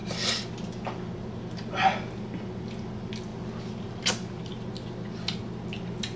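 Mouth sounds of someone eating hot wings through the burn: a couple of short breaths blown out, then a few small wet clicks and smacks of biting and chewing, over a steady low hum.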